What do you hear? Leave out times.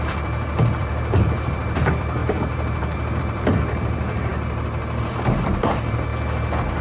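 Autocar Xpeditor front-load garbage truck idling while trash cans are emptied into its carry can, with several sharp bangs of cans against the metal bin.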